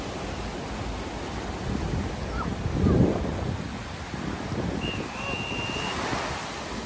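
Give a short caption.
Ocean surf breaking and washing up the shore in a steady rush, with wind gusting on the microphone a couple of times.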